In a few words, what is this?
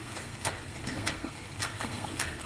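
clicking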